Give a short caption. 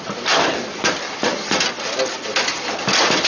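Foosball in fast play: the ball is struck by the rod figures and knocks against the table, a quick irregular run of sharp clacks, with the rods sliding and rattling.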